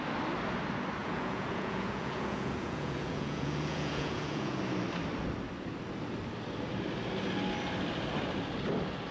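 Street traffic noise, with a vehicle engine running close by, giving a steady low hum. A single short knock about eight and a half seconds in.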